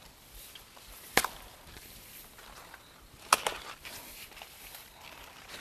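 Two sharp snaps, about a second in and again two seconds later, over faint rustling: tender bharangi (Clerodendrum serratum) stalks being snapped off by hand.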